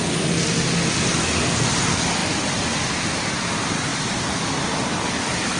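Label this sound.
traffic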